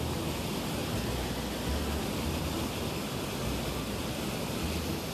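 Steady loud rushing of flowing water at a dam, with irregular low rumbles of wind buffeting the microphone.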